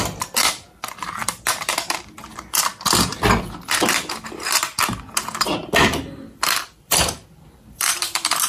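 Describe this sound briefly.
Hard plastic toy food skewers and pieces clicking and clattering against a plastic tray and against each other as they are handled, in irregular bursts of sharp clicks with a few longer stretches of rattling.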